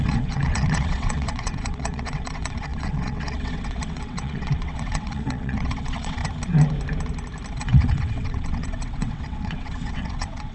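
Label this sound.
wind and water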